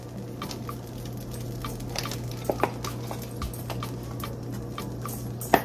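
Melting butter with garlic and herb paste sizzling in a frying pan, with scattered crackles and pops; one sharper click near the end.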